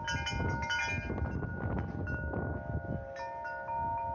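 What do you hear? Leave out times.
Wind chimes struck by gusting wind, their several tones ringing on and overlapping, with flurries of strikes as each gust comes through. Wind rushes in surges underneath.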